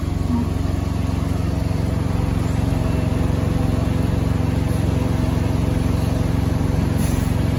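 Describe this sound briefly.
Diesel semi-truck engines running at idle, a steady low rumble.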